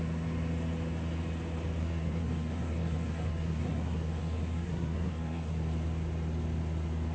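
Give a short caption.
Kubota combine harvester's diesel engine and threshing machinery running steadily while cutting rice.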